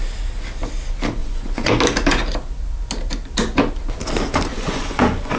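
Scattered clicks and knocks of parts being handled and fitted back onto a scooter by hand, with a few sharper knocks about two, three and a half and five seconds in.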